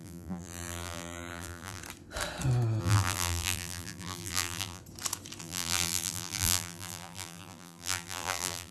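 Foil wrapper of a Yu-Gi-Oh booster pack being torn open and crinkled by hand, with sharp crackles that grow busier from about two seconds in.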